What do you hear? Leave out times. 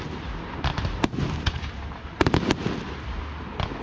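Aerial fireworks display: many firework shells bursting in quick succession, sharp bangs over a continuous low rumble.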